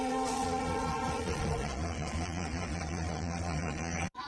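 A train horn sounding a steady chord of several notes for about two seconds over the rumble of a train, the rumble carrying on until it cuts off abruptly near the end. Right after the cut a brief horn note starts.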